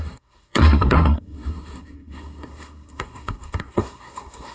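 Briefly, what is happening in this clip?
Shoebox unboxing handling sounds.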